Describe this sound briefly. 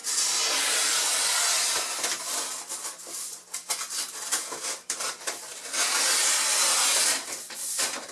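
A sheet of floor underlayment being pushed and slid into place against the floor and wall, rustling and scraping in two longer stretches with scattered light knocks and taps between them.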